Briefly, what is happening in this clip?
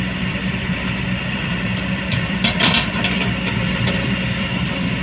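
Kobelco hydraulic excavator's diesel engine running steadily, its note swelling and easing as the hydraulics take the load of digging and swinging.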